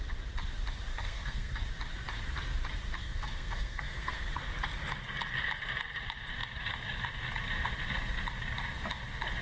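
Horse hooves clip-clopping in a steady rhythm, about four beats a second, over a low rumble.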